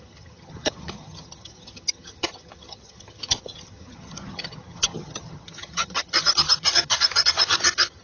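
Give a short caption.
Metal clinks and clicks of hand tools and engine parts being handled during an engine teardown.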